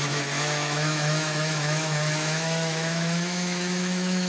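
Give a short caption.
Electric countertop blender motor: a short burst that winds down, a few clicks.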